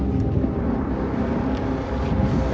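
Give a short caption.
Tense film soundtrack: a steady low drone of held tones.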